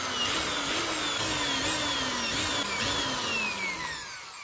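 Small electric power tool running with its motor under changing load: the pitch jumps up and then sags about every half second, then falls in one long glide before the tool cuts off near the end.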